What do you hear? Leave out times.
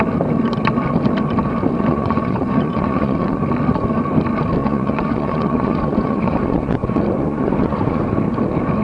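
Wind rushing over an action camera's microphone, with tyre and road noise from a road bike riding at about 23 mph. The rush is steady, broken by many scattered short clicks and knocks.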